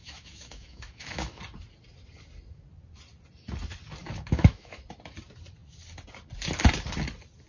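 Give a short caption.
Match Attax football trading cards being handled and slotted into the plastic pockets of a collector's binder: irregular faint rustling and crinkling with a few sharper clicks.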